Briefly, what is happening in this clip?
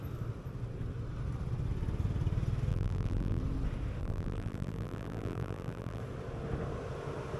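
Motorcycle engine running under way through city traffic, with road and traffic noise.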